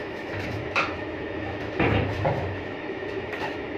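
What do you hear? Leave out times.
Aluminium motorbike wheel hub knocking and clinking against a basin and brush as it is turned and handled, about nine separate knocks over a steady background hum.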